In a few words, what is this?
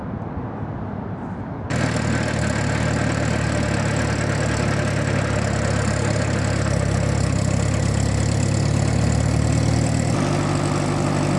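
helicopter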